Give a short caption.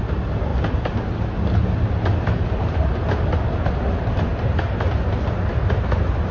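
Miniature 10¼-inch-gauge steam train running past on its narrow-gauge track.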